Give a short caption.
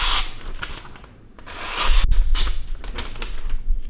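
Kansept Model 6 folding knife blade slicing through a sheet of newspaper: two rustling, tearing cuts, the first longer.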